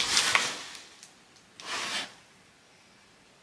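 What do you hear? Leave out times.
Cardboard box being handled and its flaps pulled open.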